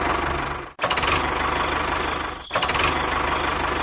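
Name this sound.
tractor engine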